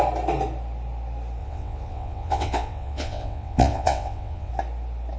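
Clean dishes being handled and set down on a counter: a series of sharp clacks and clinks of bowls and lids knocking together, about six in all, over a steady low hum.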